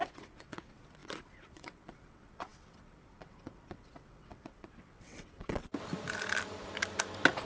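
A brief squeak at the start, then scattered small clicks, ticks and scrapes of handling noise. The background hiss rises about six seconds in, with a sharper click near the end.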